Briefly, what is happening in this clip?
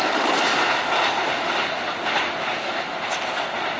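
Electric commuter train passing through a station at speed, its wheels clicking over rail joints and points.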